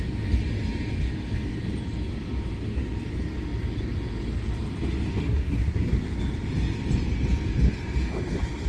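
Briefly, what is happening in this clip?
Freight train's tank cars rolling past on steel wheels: a steady rumble and rattle of wheels on rail, with scattered clicks and clacks.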